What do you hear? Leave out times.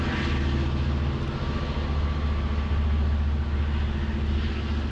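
LIRR diesel passenger train pulling out: a steady low diesel engine drone under wheel-on-rail rolling noise and intermittent clicks.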